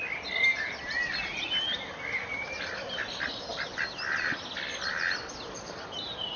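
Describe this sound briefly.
Eurasian siskins twittering and singing, a continuous run of chirps, short sweeps and fast trills.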